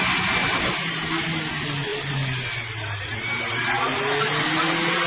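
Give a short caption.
Off-road 4x4's engine revving.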